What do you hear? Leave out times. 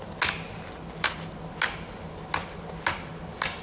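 Small campfire crackling and hissing.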